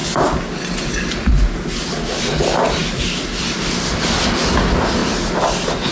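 Two sharp clicks of a spoon in a plastic bowl of flour and a dull knock, then soft, quiet rubbing of hands pressing and patting pastry dough on a silicone mat.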